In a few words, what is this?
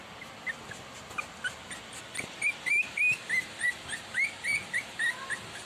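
puppy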